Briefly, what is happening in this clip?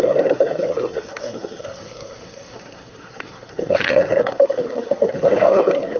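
A scuba diver's regulator breathing underwater.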